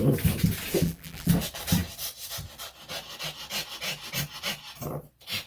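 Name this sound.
dog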